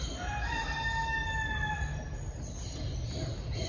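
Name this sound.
rooster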